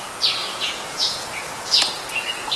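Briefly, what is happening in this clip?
Wild birds chirping in the forest.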